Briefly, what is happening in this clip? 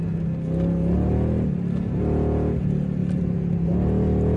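Car engine heard from inside the cabin, repeatedly revving up under throttle and easing off as the car accelerates and slows, its pitch rising and falling many times.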